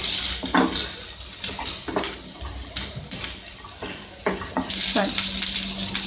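Sliced onions sizzling in oil in a frying pan, stirred with a wooden spatula that scrapes and knocks against the pan now and then.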